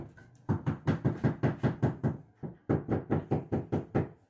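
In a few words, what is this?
wall rubbing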